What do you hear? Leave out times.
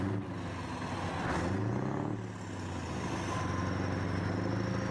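Heavy diesel truck engines driving past one after another and changing pitch as they pull and rev.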